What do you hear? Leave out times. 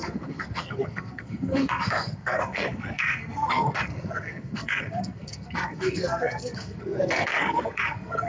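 Indistinct talking of people in the room, with scattered short sharp clicks and knocks among it.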